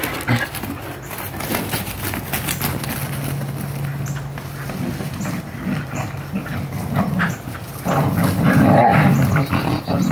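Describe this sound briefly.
Sighthound dogs play-fighting and growling in several spells.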